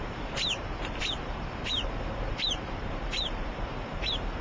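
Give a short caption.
A young, partly feathered pet chick cheeping over and over.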